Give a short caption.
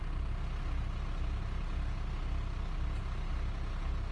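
Loaded dump truck's diesel engine running steadily at low speed, a low rumble with an even pulsing, while the bed is hoisted to chain-spread slag.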